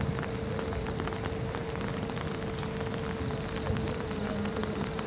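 Rain pattering on an umbrella overhead: an even hiss broken by many irregular drop clicks, over faint steady high tones.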